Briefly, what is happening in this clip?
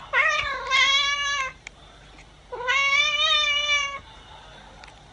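A cat meowing in a recorded video played on a tablet.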